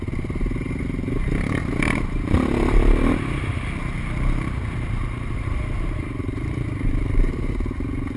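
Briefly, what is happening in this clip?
Dirt bike engine running on a rough trail, its revs rising and falling with the throttle, with sharp knocks and clatter as the bike rides over rocks.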